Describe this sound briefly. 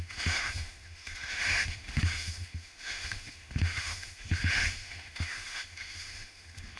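Skis scraping and chattering on snow through a mogul run.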